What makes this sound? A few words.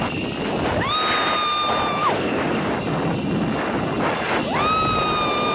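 scream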